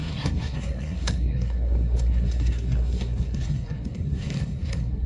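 Crinkling of a paper wrapper and rustling of latex-free gloves being pulled onto the hands, heard as scattered short crackles over a steady low hum.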